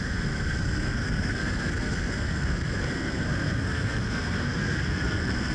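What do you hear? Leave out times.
Steady running noise of a moving vehicle: a continuous low rumble with wind noise.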